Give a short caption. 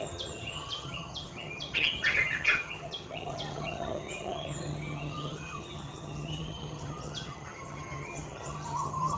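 Several wild birds calling and chirping together.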